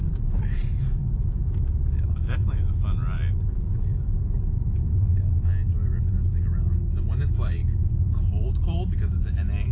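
Steady low rumble of a 2019 Toyota Corolla Hatchback's 2.0-litre four-cylinder engine and road noise, heard inside the cabin while driving, with laughter and brief talk over it.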